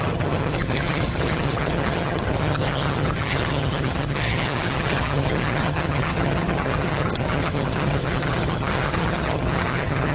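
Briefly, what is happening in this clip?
Heavy wind buffeting the microphone of a camera on a harness-racing sulky moving at racing speed behind a standardbred. Frequent sharp clicks and knocks come through it, from the horse's hooves on the track and the rattling sulky.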